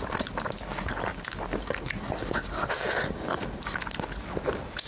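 Close-miked mukbang eating sounds: braised chicken drumstick meat torn from the bone by gloved hands and chewed, with many quick wet mouth clicks and smacks and a louder hissy sound about three seconds in.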